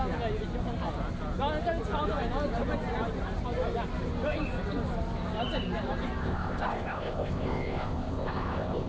Ministry of Education, Taiwan - Protest
Protest march, High school students in front of the Ministry of Education to protest the government illegal
Zhongzheng District, Taipei City, Taiwan, 5 July 2015, ~18:00